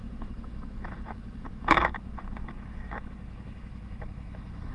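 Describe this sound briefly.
Motorcycle engine running at low speed, heard through a helmet camera with wind on the microphone. Several sharp clicks cut through it.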